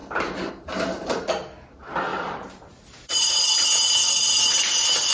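A metal screw lid handled and twisted on a glass storage jar, with short scrapes and knocks. About halfway through, dry chana dal (split Bengal gram) starts pouring from a plastic bag into a glass jar: a steady, loud rattle of grains hitting the glass, with a bright ringing from the jar.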